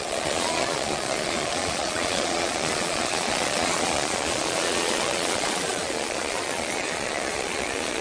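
Sea waves breaking and washing in the shallows: a steady rushing surf noise.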